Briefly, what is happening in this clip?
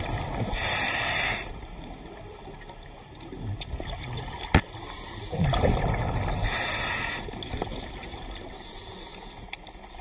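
A scuba diver breathing through a regulator underwater.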